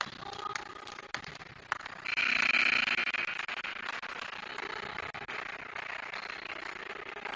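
Basketball game sounds on a hardwood gym court: short high squeaks of sneakers and scattered knocks of the ball bouncing. A louder rush of noise about two seconds in lasts roughly a second.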